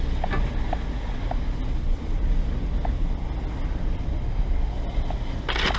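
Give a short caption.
Vehicle driving along a snowy woods trail, heard from inside the cabin: a steady low engine and tyre rumble.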